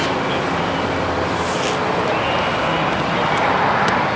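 Steady vehicle noise: engine and road-traffic sound with no sudden events, plus a brief hiss about one and a half seconds in and a couple of light clicks near the end.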